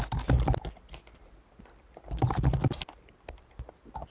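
Typing on a computer keyboard: quick runs of keystrokes in two bursts, one at the start and another about two seconds in.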